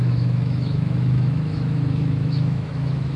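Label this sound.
engine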